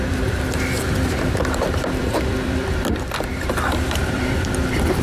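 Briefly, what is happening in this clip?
Plastic interior trim and an overhead light assembly in a Toyota Camry being unclipped and handled: scattered clicks and taps over a steady hum.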